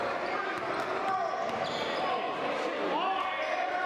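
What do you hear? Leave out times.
Basketball bouncing on a gym's hardwood floor during play, with indistinct voices of players and spectators echoing in the large hall.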